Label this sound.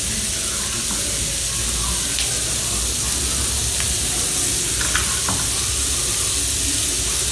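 frying food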